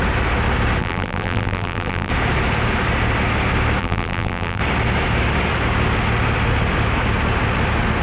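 Cummins diesel engine of a Texoma Taurus truck-mounted drilling rig running at a steady speed, a low even hum under a dense mechanical noise.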